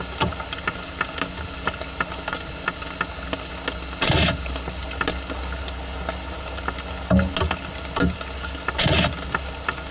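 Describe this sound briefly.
Japanese raccoon dog (hondo tanuki) foraging in dry leaf litter: scattered small clicks and rustles, with three louder short scuffles early on, over a steady background hiss.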